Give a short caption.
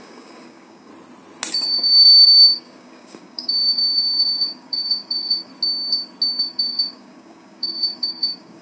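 HID iCLASS SE keypad card reader beeping as it reads a configuration card held to its face.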